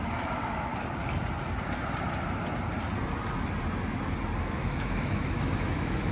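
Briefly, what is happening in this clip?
Road traffic: cars and a city bus passing, their engines and tyres making a steady low rumble that swells a little in places.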